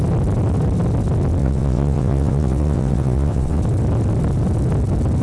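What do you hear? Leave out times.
Loud, steady low engine rumble with a noisy wash over it, unchanging throughout.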